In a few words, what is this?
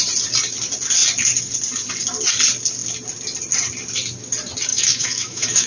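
hardware handling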